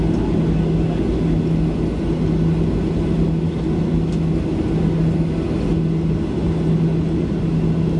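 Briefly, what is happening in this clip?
Cabin noise inside a Boeing 737-800 taxiing: a steady rumble and hiss from the jet engines at taxi power and the cabin air.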